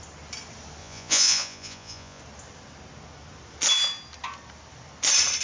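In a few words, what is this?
air rifle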